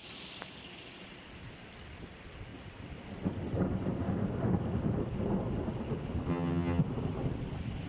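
Thunderstorm: heavy rain hissing steadily, with a rumble of thunder building from about three and a half seconds in, and a single sharp crack near the end.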